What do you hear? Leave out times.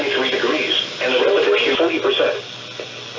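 Speech only: the NOAA Weather Radio broadcast voice reading the local weather observation and forecast through a small radio speaker, in phrases with short pauses.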